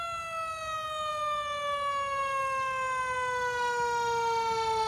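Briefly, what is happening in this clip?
Fire engine siren winding down in one long, slow falling wail, growing louder as the truck approaches.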